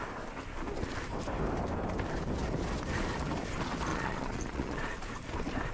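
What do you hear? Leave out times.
Mountain bike ridden fast down a leafy, rocky singletrack: a constant rush of tyre and wind noise, broken by frequent clatter and knocks from the bike bouncing over rocks and roots.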